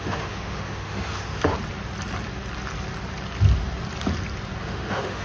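Wooden spoon stirring and folding penne in a thick creamy sauce in a skillet: wet squelching and scraping, with a few knocks of the spoon on the pan, the heaviest about three and a half seconds in, over a steady low rumble.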